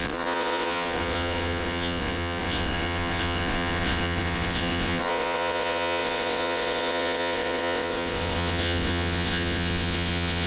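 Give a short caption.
A BNSF freight train's diesel locomotive sounds its air horn as it approaches.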